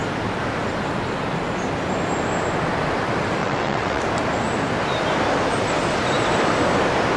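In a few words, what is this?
surf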